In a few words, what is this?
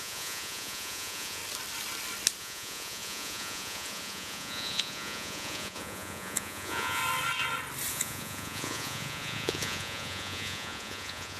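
simmering pot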